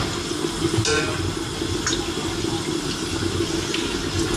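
A long stirring utensil working gram flour and oil in a deep heavy-bottomed pot, knocking sharply against the pot about a second in and more lightly a second later, over a steady watery bubbling from boiling water.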